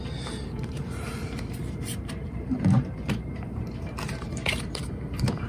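Trading cards being handled and set down: scattered soft clicks, taps and rustles of card stock, with one louder knock about two and a half seconds in.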